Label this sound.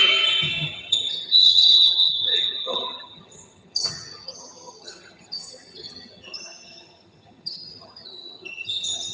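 scoreboard horn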